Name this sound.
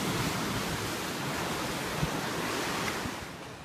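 ocean waves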